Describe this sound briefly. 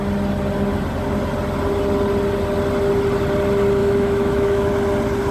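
Diesel locomotive engine running with a steady hum over a low rumble as the locomotive rolls slowly past with freight wagons.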